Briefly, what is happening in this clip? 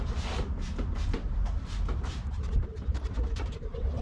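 Motorcycle crash bars being degreased.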